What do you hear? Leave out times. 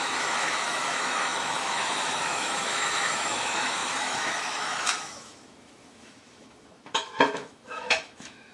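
Heat gun blowing hot air over a wet acrylic pour painting.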